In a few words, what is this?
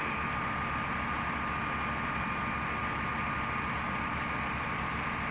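truck engine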